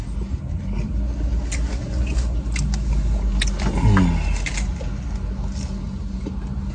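Crisp crunches and chewing as a fried taco shell is bitten into, a handful of sharp crackles over a steady low hum in the car cabin. About four seconds in, a short downward-sliding tone is the loudest moment.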